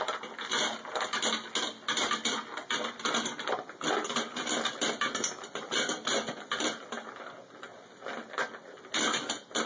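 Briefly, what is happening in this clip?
A yellow Labrador eating dry food from a stainless steel bowl: fast, irregular crunching and clattering of the food against the metal bowl.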